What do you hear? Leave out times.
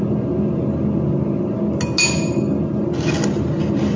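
Kitchen handling noises: scattered clinks and knocks of a glass bowl and dishes on a counter as vegetables are handled, over a steady low hum.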